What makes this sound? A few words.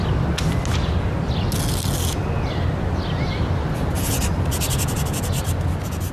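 pen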